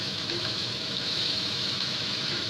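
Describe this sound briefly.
Chicken and onions frying in a wok over a gas burner: a steady sizzling hiss.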